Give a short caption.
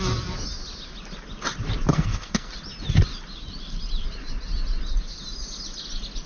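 Open-air ambience.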